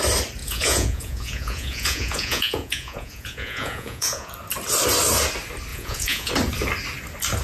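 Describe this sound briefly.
A person slurping and eating noodles, with repeated short wet slurps.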